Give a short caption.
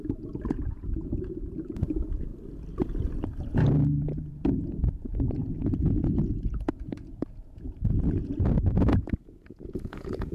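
Muffled underwater sound through a camera's waterproof housing: a low, churning rumble of moving water, broken by many sharp clicks and knocks.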